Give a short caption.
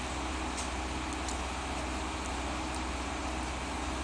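Engine of a catenary works train idling steadily.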